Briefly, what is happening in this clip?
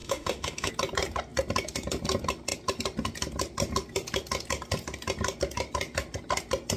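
Fork beating raw eggs in a stemless glass, clinking quickly and evenly against the glass as the eggs are whipped.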